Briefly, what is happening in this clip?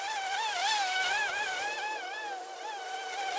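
Ryobi 36V battery lawn mower running while cutting grass, a high motor whine whose pitch wavers constantly. The whine drops out briefly a couple of times.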